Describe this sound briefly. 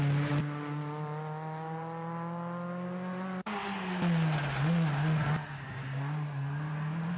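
Hill-climb race car engines in the 1400–3000 cc class revving hard up the course. Each engine's pitch climbs and drops back again and again as the driver shifts through the gears, one car after another.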